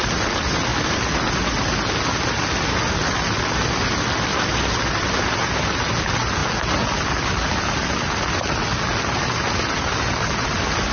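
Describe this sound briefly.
Insects trilling steadily in one unbroken high-pitched drone over an even background hiss.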